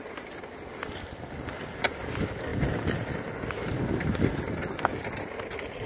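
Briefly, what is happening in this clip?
Boots walking across frozen lake ice, with a few sharp clicks on the ice surface.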